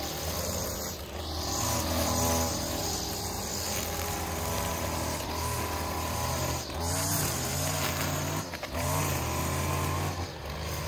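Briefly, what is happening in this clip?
Gas string trimmer's two-stroke engine running at high speed, its pitch rising and falling, as the spinning line edges grass along a concrete curb.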